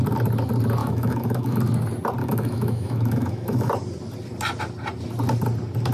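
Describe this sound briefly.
A few light clinks of a metal straw against a glass as a drink is stirred.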